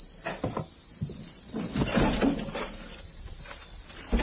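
Steady high-pitched drone of insects, with a few scattered thuds and scrapes, the loudest about two seconds in.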